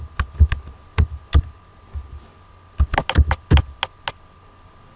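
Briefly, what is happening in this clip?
Keystrokes on a computer keyboard.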